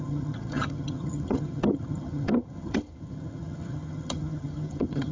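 A stone pestle striking cooked mud crab claws on a tabletop to crack the shells: a few sharp knocks, the three loudest in quick succession one and a half to two and a half seconds in, and another about four and a half seconds in.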